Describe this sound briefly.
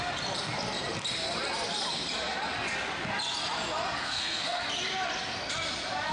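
Basketball game sound in a large gym: many overlapping voices of players and spectators, with a basketball bouncing on the hardwood court.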